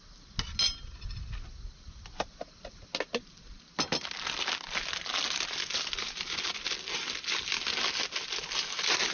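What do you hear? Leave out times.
Food sizzling in a hot pan.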